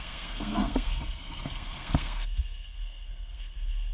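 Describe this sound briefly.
Water rushing and splashing along the hull of a Dufour T7 sailboat under sail, with wind rumbling on the camera's microphone.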